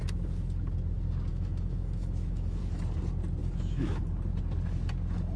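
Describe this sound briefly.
Steady low rumble of a car cabin heard from inside the car, with scattered rustles, scrapes and clicks from a handheld phone being moved against the window and clothing.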